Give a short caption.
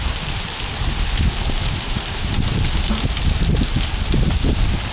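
Heavy rain and hail pouring down on pavement and parked cars, a steady dense hiss.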